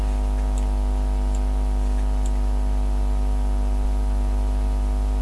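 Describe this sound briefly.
Engine running at a constant idle: a steady, unchanging low drone made of several fixed tones, with faint scattered ticks above it.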